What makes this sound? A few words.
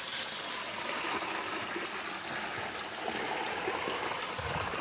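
waterfall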